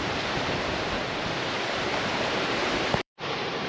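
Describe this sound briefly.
Steady rush of river water over rocky rapids, mixed with wind buffeting the microphone.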